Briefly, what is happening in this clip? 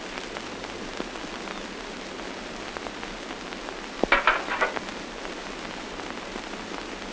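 Steady hiss of an old film soundtrack.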